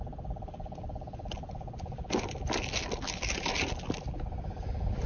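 Quick sharp clicks and rattles for nearly two seconds, starting about two seconds in, and one more near the end: a juvenile tarpon on the ground being handled while the lure's hooks are worked out with fishing pliers. A faint steady pulsing trill runs underneath.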